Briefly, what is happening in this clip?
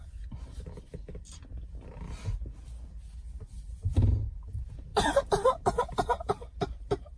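A man's quiet throat and mouth noises, a cough-like sound among them, with scattered clicks and rustling.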